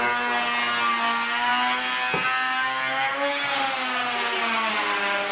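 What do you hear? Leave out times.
Corded handheld power tool's electric motor running with a steady whine that drifts slightly up and down in pitch.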